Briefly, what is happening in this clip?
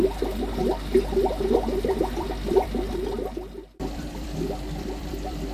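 Aquarium water bubbling and gurgling in dense, irregular little pops over a steady low hum.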